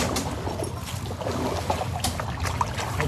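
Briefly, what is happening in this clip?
Light splashing and trickling of shallow swamp water, with a scatter of small irregular splashes and clicks.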